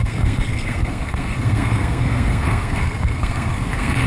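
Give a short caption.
Paddling a stand-up paddleboard: paddle strokes splashing and dripping in the water.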